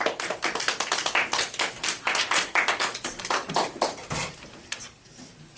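A small group of people clapping by hand. The applause is dense for about four seconds, then thins out and dies away.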